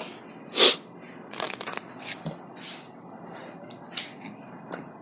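Sheets of paper being handled on a desk: a few short, sharp rustles and knocks over a steady low hiss, the loudest about a second in.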